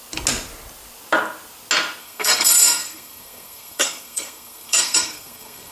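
Steel arbor wrenches clanking against a SawStop table saw's arbor nut and metal table top as the blade's arbor nut is loosened and the wrenches are laid down. There are about seven sharp metallic clanks, the loudest cluster a little before halfway.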